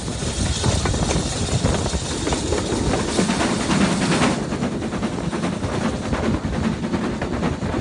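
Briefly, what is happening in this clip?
BR Standard Class 4 2-6-4T steam locomotive 80097 working hard up a gradient with the regulator wide open, its exhaust beats coming fast and sharp in a rapid, steady rhythm.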